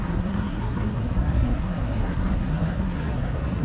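Steady low rumble of outdoor city waterfront ambience, with no distinct events.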